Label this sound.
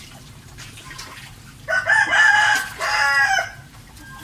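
fowl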